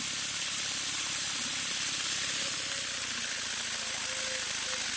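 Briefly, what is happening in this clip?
Cotswold Heritage Perseus model steam engine running fast on live steam, with a loud steady hiss of escaping and exhaust steam over its rapid beat.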